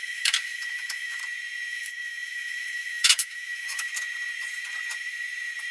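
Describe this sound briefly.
Sharp metallic clicks and clinks of hand tools on a CNC router's spindle collet nut as the milling bit is changed, a few loud ones among many small ticks. A steady high-pitched whine runs underneath.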